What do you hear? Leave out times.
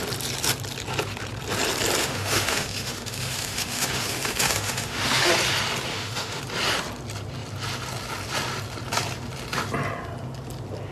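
Plastic wrapping of a frozen dinner crinkling as it is handled and opened, in irregular rustles and crackles with a few sharp clicks.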